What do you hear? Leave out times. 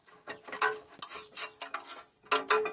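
New rear brake pads being pushed and worked into their spring clips in the caliper carrier. The steel pad backing plates and clips give irregular clicks and clinks, some with a short metallic ring.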